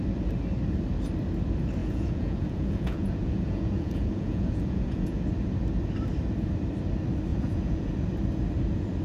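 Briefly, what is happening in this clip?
Steady low rumble of an Airbus A320's jet engines and the rush of air along the fuselage, heard inside the passenger cabin on final approach.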